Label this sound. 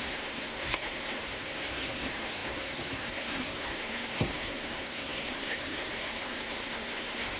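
knife chopping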